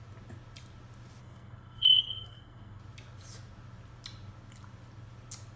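A single sharp, high ding about one and a half seconds in, ringing out for about half a second, over a low steady hum and a few faint clicks.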